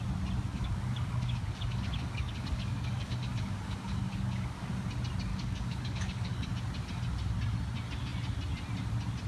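A steady low mechanical hum, like a motor or engine running, with many quick, high chirps over it.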